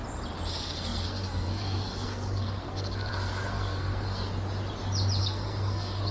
вулиця Трудова, Костянтинівка, Донецька область, Украина - Константиновка просыпается
Звуки птиц, прохожие и звуки машин
Kostiantynivka, Donetska oblast, Ukraine, 11 October 2018, 08:08